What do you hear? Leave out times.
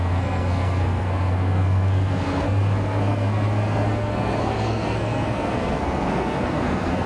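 A vehicle engine running with a steady low hum under a noisy rumble.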